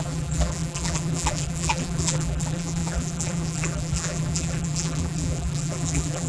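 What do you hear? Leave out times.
A dog licking pudding out of a glass mixing bowl: quick, irregular little ticks of its tongue against the glass, over a steady low hum.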